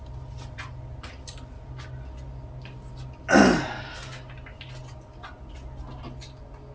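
Handling sounds at a workbench: a few light clicks and taps, and one loud rustling scrape about three seconds in, over a steady low hum.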